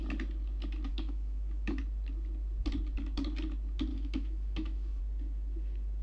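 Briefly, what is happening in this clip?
Typing on a computer keyboard: irregular runs of quick keystrokes with short pauses, over a steady low hum.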